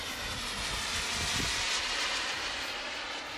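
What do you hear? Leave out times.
Turbine-powered RC model Eurofighter Typhoon jet making a pass.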